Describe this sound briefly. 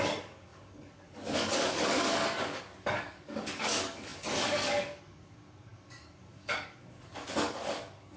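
Kitchen handling clatter: irregular knocks and scrapes of dishes and fittings being moved.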